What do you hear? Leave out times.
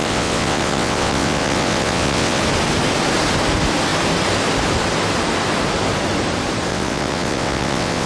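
Steady rushing noise of sea wind and ocean surf, swelling and easing slowly.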